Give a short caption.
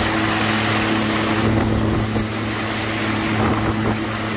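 Jet ski engine running steadily under way, with a constant rush of wind and water.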